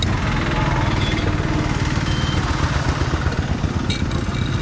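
Roadside motor traffic, dominated by a nearby engine idling with a steady low throb.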